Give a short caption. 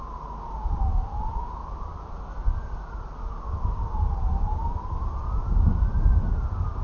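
Emergency vehicle siren wailing.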